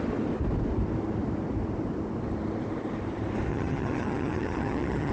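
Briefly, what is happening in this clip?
Ocean surf breaking and washing up a sandy beach in a steady wash of noise, with wind buffeting the microphone.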